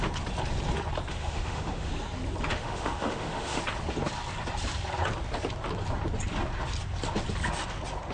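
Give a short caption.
Knocks, clicks and clatter of deck work as a sailing yacht's mooring lines are cast off, over a steady low rumble.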